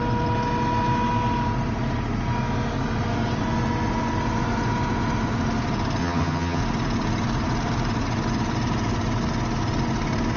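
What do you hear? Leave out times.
ASV compact track loader's diesel engine running, heard from inside its cab.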